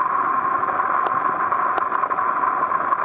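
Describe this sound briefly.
Muffled underwater pool noise heard through a submerged camera.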